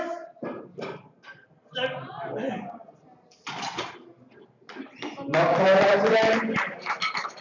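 Voices calling out during a bench press attempt: a loud call right at the start, a few short calls, then near-continuous shouting from about five and a half seconds in.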